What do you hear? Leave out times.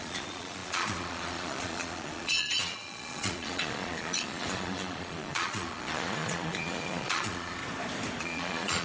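Hydraulic angle-flange punching and cutting machine for ductwork working in a steady cycle.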